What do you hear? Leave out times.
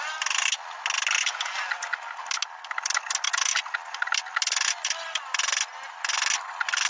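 Hammer driving nails into a plywood and timber shelf frame: runs of quick, sharp knocks with short pauses between them.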